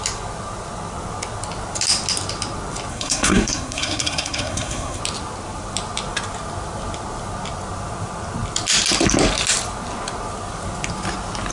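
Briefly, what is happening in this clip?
Scattered small metallic clicks, taps and clatters of jewelry pliers, steel jump rings and split key rings being handled while jump rings are twisted open and closed to hang acrylic keychains.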